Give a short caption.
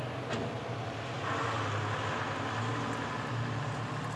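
Car engine and road noise, steady, as heard from inside a moving car. It begins suddenly.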